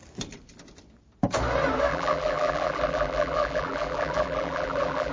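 Starter cranking the 1965 Dodge A-100's 318 V8: a sharp click, then about four seconds of steady, evenly pulsing cranking that stops abruptly without the engine catching. The engine is being flooded by a carburetor float that does not shut off the fuel.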